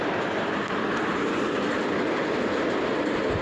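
Steady background noise with no speech, and a single sharp click about a second in.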